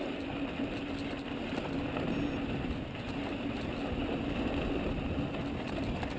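Mountain bike rolling down a loose dirt and gravel trail: a steady rumble of tyres and wind noise on the camera microphone, with a steady low hum and scattered small clicks from the gravel.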